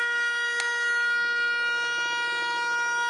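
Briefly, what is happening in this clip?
Car horn stuck on, blaring one continuous steady tone from the burning car, the kind of horn that sounds on its own when fire shorts the car's wiring.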